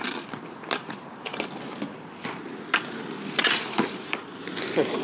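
Roller hockey on asphalt: inline skate wheels rolling, with a scatter of hockey-stick knocks on the ball and pavement. The loudest sharp crack, about three and a half seconds in, is a shot on the goal, followed quickly by a few more knocks off the goalie's stick and pads.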